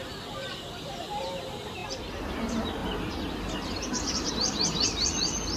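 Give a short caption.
Small birds chirping in the background.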